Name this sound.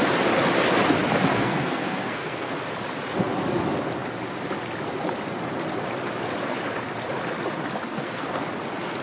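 sea waves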